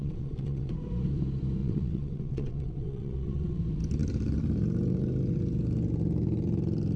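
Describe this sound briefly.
Engine of a 1984 Honda Gold Wing Aspencade, a flat-four, running on the road and pulling up in pitch as it accelerates through the gears.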